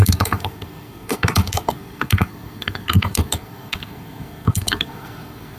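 Typing on a computer keyboard: short bursts of key clicks with pauses between them, stopping about five seconds in.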